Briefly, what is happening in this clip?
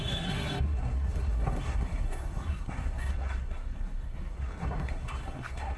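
Engine and road rumble heard inside a car while driving.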